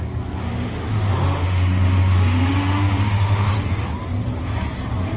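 Engines of a pack of old street cars racing around a dirt oval, a steady low drone that grows louder about a second in, with engine pitch rising and falling.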